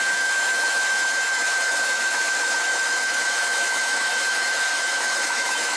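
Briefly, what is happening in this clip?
Wet/dry shop vacuum switched on after a few handling knocks, running with a steady high whine as it vacuums dust off a portable air conditioner's coil.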